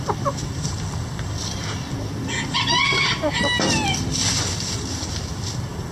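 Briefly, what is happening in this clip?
Backyard chickens clucking.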